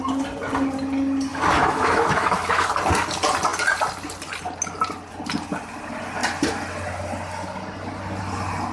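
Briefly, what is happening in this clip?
Hydraulic excavator at work.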